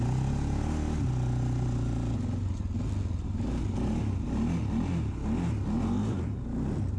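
ATV engine running under throttle, its pitch rising and falling as the throttle changes. Near the end it drops to a slow, pulsing low-rev run as the quad eases off.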